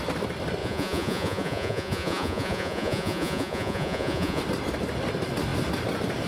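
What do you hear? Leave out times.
Freight train's covered hopper wagons rolling past at close range: a steady, continuous clatter of steel wheels on the rails.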